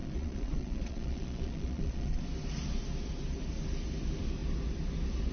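Steady engine and road rumble heard inside a moving car's cabin.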